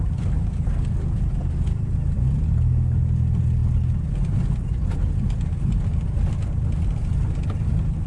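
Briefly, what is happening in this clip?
Engine and road noise heard from inside the cabin of a vehicle driving slowly over a muddy, debris-strewn road.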